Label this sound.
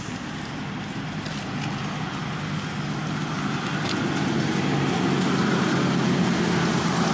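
vehicle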